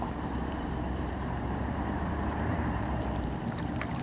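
A small largemouth bass being reeled in to the bank: a steady low rumble and hiss on the microphone, with a few faint clicks and light splashing near the end as the fish thrashes at the surface.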